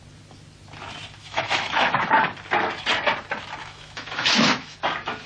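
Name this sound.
workbench clatter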